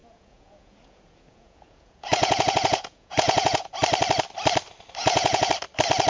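M4-style airsoft rifle firing full-auto, a fast even rattle in six short bursts in quick succession, starting about two seconds in.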